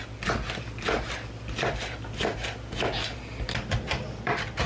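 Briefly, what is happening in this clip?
Kitchen knife chopping on a cutting board.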